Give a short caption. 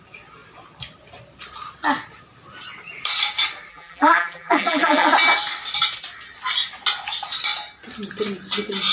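Stainless-steel spoon clinking and scraping against a steel bowl of pani puri water.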